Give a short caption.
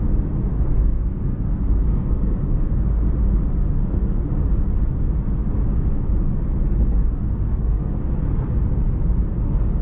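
Steady low rumble of tyre and engine noise inside the cabin of a moving car.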